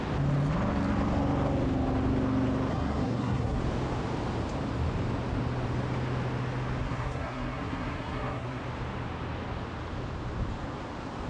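A motor vehicle's engine drones at a steady low pitch over surf and wind noise. It rises a little in pitch about half a second in, is loudest in the first few seconds, then fades slowly.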